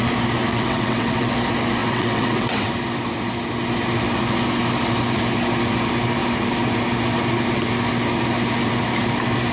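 Steady electrical hum of a running appliance motor or fan, with one sharp click about two and a half seconds in and a faint tick near the end.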